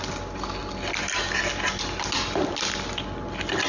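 Crinkling and tearing of plastic seasoning sachets and peeled-back instant noodle cup lids: irregular crackles and snaps starting about a second in.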